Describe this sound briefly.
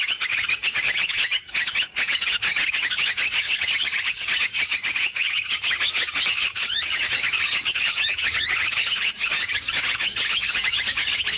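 Bird-lure recording of yellow-vented bulbuls (trucuk): a loud, unbroken stream of rapid, overlapping chirps and chattering calls.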